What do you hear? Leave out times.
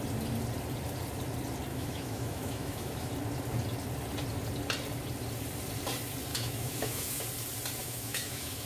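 Onions and red and green chilies frying in oil in a large steel wok, a steady sizzle.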